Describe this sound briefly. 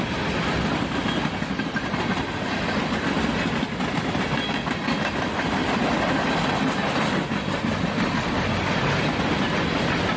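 Covered hopper cars of a freight train rolling past, their steel wheels rumbling and clicking steadily on the rails.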